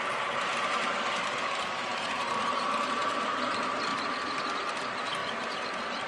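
HO-scale model train (Broadway Limited GG1 with baggage and express cars) rolling past close by: a steady whirring hum with fast, fine clicking of small metal wheels on the rails.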